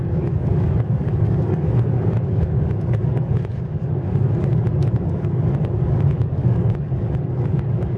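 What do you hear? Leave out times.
Car driving: a steady low rumble of engine and road noise, with scattered faint ticks.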